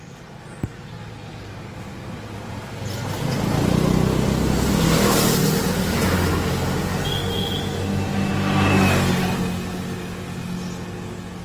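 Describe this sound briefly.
A motor vehicle passing along the road.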